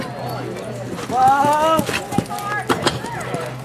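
A horse's hoofbeats on the dirt arena footing as it jumps a fence, with sharp thuds about two and three seconds in. A loud high call, rising then falling, comes about one and a half seconds in, over background talk.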